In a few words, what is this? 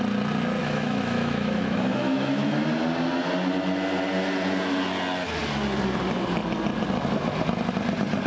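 ATV engine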